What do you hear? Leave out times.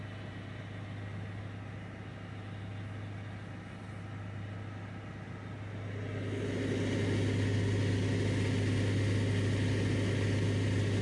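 A vehicle engine running steadily with a low, even drone.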